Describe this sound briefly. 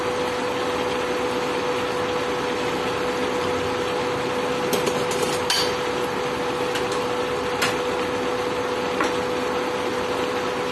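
Steady hum of a portable electric cooktop with its cooling fan running, with a constant mid-pitched tone.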